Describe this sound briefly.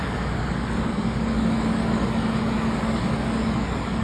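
Diesel engine of a Pierce Quantum fire engine running steadily while it drives the fire pump, a continuous rumble with a steady hum.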